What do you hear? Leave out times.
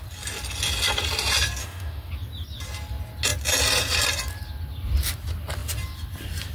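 A foot in a rubber slide sandal scraping loose dry dirt and grit across the ground to fill in a small hole.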